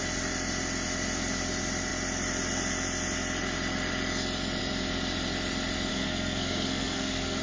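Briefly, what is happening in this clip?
Wet/dry shop vacuum motor running steadily, sucking the water out of a camper's hot water tank through a hose to winterize it.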